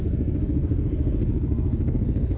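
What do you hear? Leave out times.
Quad bike engine idling steadily close by, with an even low pulsing and no revving.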